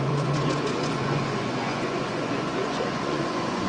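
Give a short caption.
A Rolls-Royce turbofan jet engine running on an outdoor test stand: a steady, loud roar with a thin, steady whine in it.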